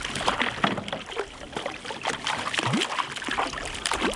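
Small hooked rainbow trout splashing repeatedly at the surface beside the boat while it is played in on a fly rod, with more splashing as the landing net goes into the water near the end.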